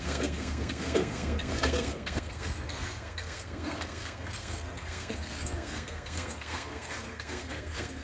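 Hand-cranked saag cutting machine chopping mustard greens, fenugreek and spinach: a steady run of rasping, rubbing cuts and small clicks as the wheel is turned and the leaves are fed through the blades.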